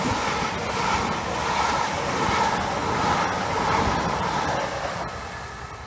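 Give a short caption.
Great Western Railway Class 800-series intercity train passing close at speed.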